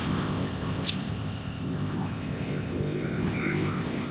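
Steady low outdoor background rumble, with one brief high chirp about a second in.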